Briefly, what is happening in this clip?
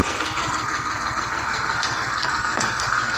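Eicher tractor's diesel engine idling with a steady low chug, and a few sharp clicks and knocks over it.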